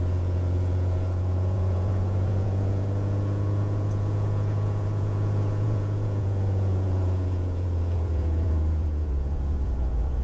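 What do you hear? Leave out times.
Single-engine piston airplane engine running on the ground.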